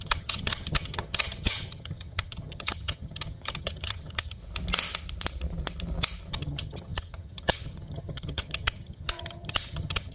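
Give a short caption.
Logs burning in a wood-stove firebox, crackling and popping continuously over a steady low rumble of the flames.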